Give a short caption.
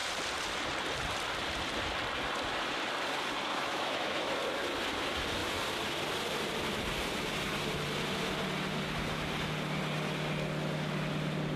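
Four Winns 215 Sundowner sportsboat running at speed on open water, its MerCruiser 4.3-litre V6 MPI sterndrive engine heard as a steady low hum over wind on the microphone and rushing water.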